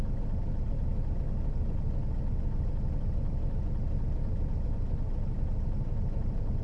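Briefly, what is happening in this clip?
Isuzu Gala III coach's 12PE1 V12 diesel engine running steadily as a low, even drone.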